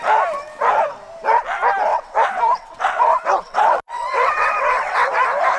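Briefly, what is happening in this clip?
A team of harnessed sled dogs barking and yipping in quick bursts.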